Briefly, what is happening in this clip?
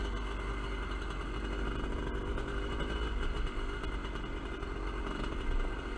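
TM Racing 250cc dirt bike engine running steadily while riding along a dirt track.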